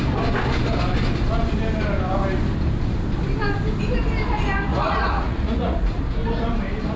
西安街, East Dist., Hsinchu City - Walk through the market
Walk through the market, Traffic sound